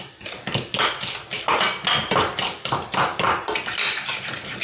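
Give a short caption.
A fork beating eggs into butter and sugar in a glass mixing bowl: quick, irregular clinks and scrapes of metal on glass, some strokes harder than others.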